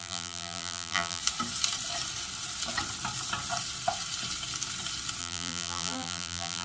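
Sliced onion and sambal sizzling in hot oil in a nonstick saucepan, stirred with a wooden spatula that scrapes and clicks against the pan.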